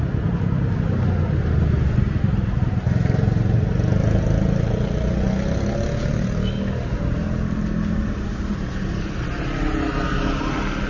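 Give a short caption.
Street traffic: cars and motor scooters driving past, a steady engine rumble with engine notes that rise and fall as they pass.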